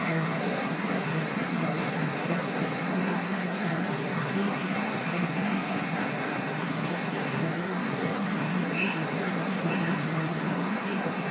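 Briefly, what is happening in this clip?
CNC turret lathe running steadily while a tool on its turret machines aluminium bar stock, giving an even mechanical hum with a few faint, brief high-pitched squeaks from the cut.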